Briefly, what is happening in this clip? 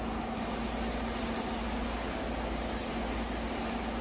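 A 2017 Detroit Diesel DD15 inline-six turbodiesel truck engine running steadily at a constant speed on a test run.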